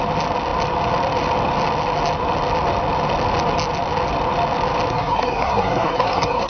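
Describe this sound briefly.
Steady wind and road noise on a bike-mounted action camera riding at speed over asphalt: a constant rushing hum.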